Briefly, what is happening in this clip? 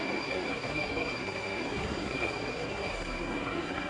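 Moscow Metro train running along the rails through a station: a steady heavy rumble of wheels on track.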